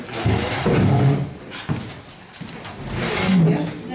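Indistinct voices of people talking, in two stretches: about half a second to one and a half seconds in, and again from about three seconds in.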